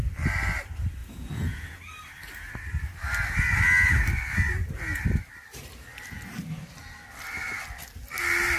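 Stone grinding roller rumbling and scraping back and forth on a stone grinding slab as paste is ground, stopping suddenly about five seconds in. Crows caw repeatedly over it, loudest around three and a half seconds in.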